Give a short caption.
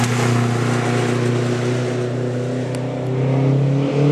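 A drifting car's engine revving up and down in repeated sweeps, with tyres squealing and skidding through the slides.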